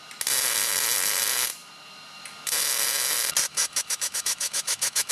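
Millermatic MIG welder arc crackling and hissing in runs of about a second with short pauses between, welding a flange back onto a radiator fan's mounting strap. From about three and a half seconds in, the sound breaks into a fast, even train of short crackling bursts, about four or five a second.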